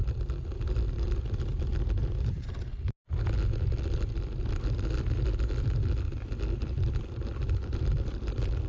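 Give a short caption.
Bicycle rolling over a gravel forest track: a steady low rumble of wind on the microphone and tyres on gravel, with small crunches and clicks throughout.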